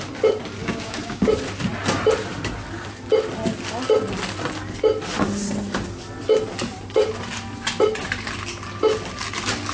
Ruppichteroth, inside supermarket - Ruppichteroth, inside super market 2
(recording continues)
recorded july 1st, 2008.
project: "hasenbrot - a private sound diary"